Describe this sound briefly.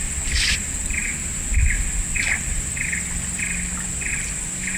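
Tropical forest ambience.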